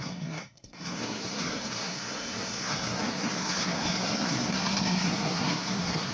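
Model train running on the track: a small electric motor whirring with the rattle of wheels on rail, growing louder as the train comes close. It breaks off briefly about half a second in.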